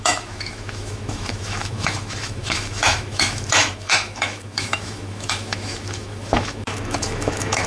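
A metal spoon stirring a thick, crumbly muhammara mixture in a glass bowl, knocking against the glass in irregular sharp clinks, about a dozen in all.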